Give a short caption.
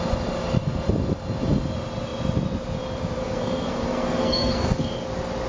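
PATCO rapid-transit train running into the station, getting louder as it comes alongside the platform.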